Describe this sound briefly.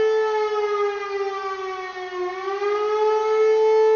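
Elektror L1 air-raid siren, a World War II-era motor siren, sounding the German civil-protection warning signal.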